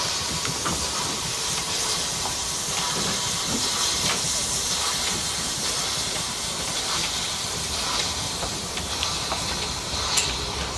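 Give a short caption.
Narrow-gauge steam locomotive pulling a train of coaches away: a steady hiss of steam over the low rumble of the moving train, with scattered clicks of wheels on the rails.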